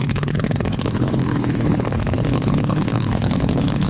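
Suzuki Satria FU drag-race motorcycle engine at full throttle, its pitch climbing as it accelerates down the strip.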